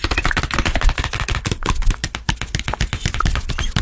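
Long fingernails tapping rapidly on a cardboard parchment-paper box, in quick, irregular taps of several a second.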